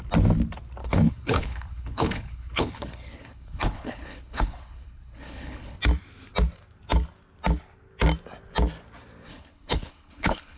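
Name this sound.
hatchet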